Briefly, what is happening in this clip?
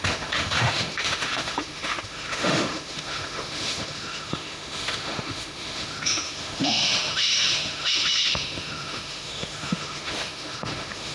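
Cows shifting about on dry, straw-strewn ground: scattered light knocks and scuffs of hooves.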